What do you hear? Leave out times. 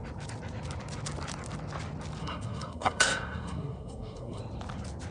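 German Shepherd dog panting.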